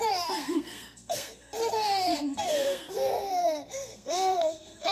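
Baby laughing in a run of short, high-pitched bursts.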